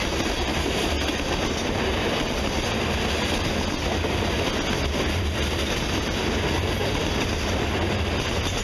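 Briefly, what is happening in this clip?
Freight cars of a passing mixed freight train (gondolas, covered hoppers and boxcars) rolling by on steel rails: a steady, loud rumble of wheels on track that does not let up.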